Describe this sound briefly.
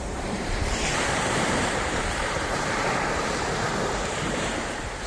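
Sea waves breaking and washing up the beach, with wind on the microphone.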